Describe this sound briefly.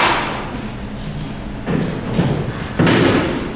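A few scattered thumps and knocks over a steady low hum.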